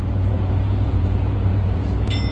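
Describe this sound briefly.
Tokyu 2020-series subway train standing at the platform, heard from the cab: a steady low electrical hum.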